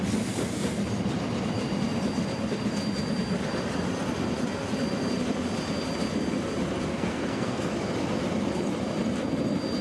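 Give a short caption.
A train hauled by the NZR Ka class 4-8-4 steam locomotive No. 942 rolling past, its wheels clattering over the rail joints in a steady, loud rush.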